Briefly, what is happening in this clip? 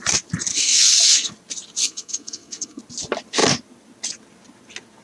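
A stack of paper baseball trading cards being handled.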